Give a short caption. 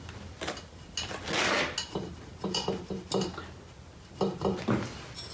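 Scattered light metal clicks and knocks as an LG washing machine's direct-drive rotor is worked onto its splined shaft and copper stator.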